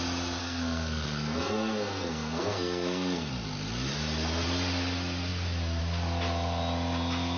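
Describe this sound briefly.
Hyundai i20 Coupe WRC rally car's turbocharged four-cylinder engine running.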